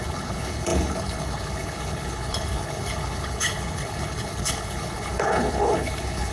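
Beef curry simmering and sizzling in a pot while ground spices are scraped off a plate into it with a metal spoon. A few sharp taps of the spoon against the plate and pot stand out, the loudest about three-quarters of the way through.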